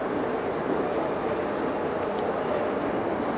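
Steady, even rushing background noise of an outdoor race course, with no distinct events.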